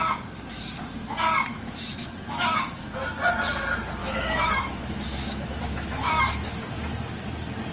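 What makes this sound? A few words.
chicken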